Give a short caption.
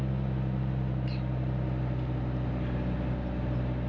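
Car engine and tyre noise heard from inside the cabin while cruising at a steady speed: a steady low hum over road rumble.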